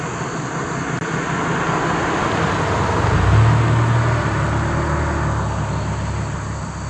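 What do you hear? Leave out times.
A motor vehicle passes.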